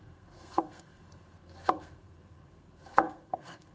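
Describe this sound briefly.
Kitchen knife slicing pickles on a bamboo cutting board.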